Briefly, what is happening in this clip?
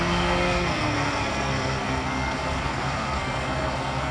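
International DT466 turbo diesel engine of a bucket truck running steadily while the boom is worked.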